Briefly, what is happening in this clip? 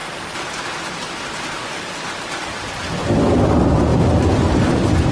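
Steady hiss of rain falling.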